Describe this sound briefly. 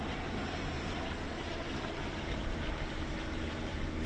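C-130J-30 Super Hercules turboprops, Rolls-Royce AE 2100 engines turning six-bladed propellers, running steadily at taxi power as the aircraft rolls past.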